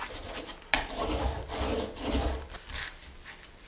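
Hands rubbing freshly glued paper down onto a chipboard binder cover: a rough scraping rub in several strokes. There is a sharp tap about a second in.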